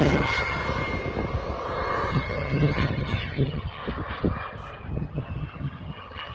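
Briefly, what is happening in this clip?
KingTech K-102G4 turbine of a Top RC Cougar model jet, making two fast low flybys.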